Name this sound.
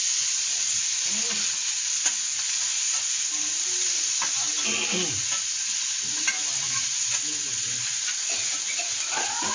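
frying onions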